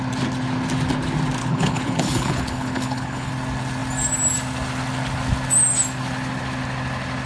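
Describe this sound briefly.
Freightliner M2106 garbage truck's diesel engine held at a steady raised speed, driving the hydraulics of the Heil Durapack 5000 rear loader as the packer runs its cycle on a hopper of recycling.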